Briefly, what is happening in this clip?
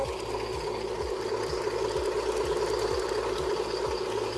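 G-scale model Santa Fe F-unit diesel locomotive running along garden track.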